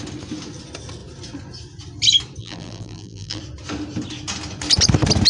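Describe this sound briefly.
Lovebirds moving about in a wire cage: wing flutters and scuffling on the bars, in short scattered bursts.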